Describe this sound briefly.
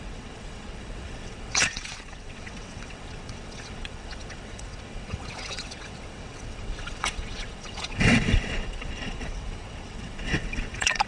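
Shallow river water gently sloshing around hands releasing a trout, with a few sharp knocks.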